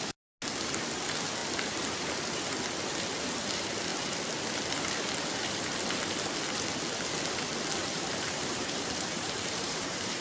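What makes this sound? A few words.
rain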